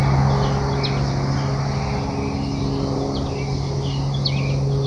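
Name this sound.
birds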